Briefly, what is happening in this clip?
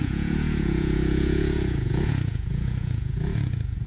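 2018 Honda CRF450R's single-cylinder four-stroke engine idling with a fast, even firing beat.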